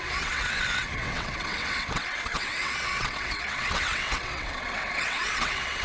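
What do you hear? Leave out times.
Onboard sound of an electric RC off-road buggy racing: its motor and gears whine, rising and falling in pitch with the throttle. Sharp knocks come several times from the chassis and suspension as it lands and hits the track.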